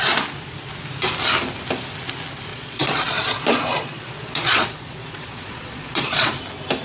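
A flat spatula scraping and turning cooked rice around a metal kadai, about six strokes at irregular intervals of a second or so, as the rice is mixed into the masala.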